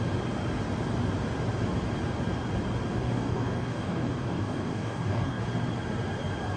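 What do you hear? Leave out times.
KTM Komuter electric train pulling into the platform.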